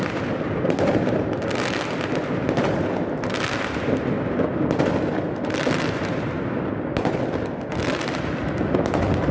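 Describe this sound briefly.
Fireworks going off continuously: a dense rumble of many bangs.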